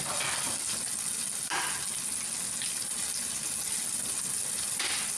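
Chopped onion, tomato and green bell pepper sizzling in a frying pan as eggs are cracked into it. Two sharp knocks come about two and five seconds in, the second louder.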